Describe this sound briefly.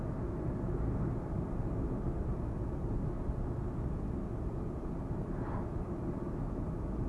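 Steady rumble of road and engine noise from a vehicle being driven.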